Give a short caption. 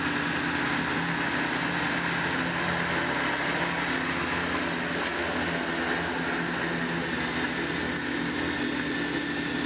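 Large Jacobsen mower's engine running steadily while mowing.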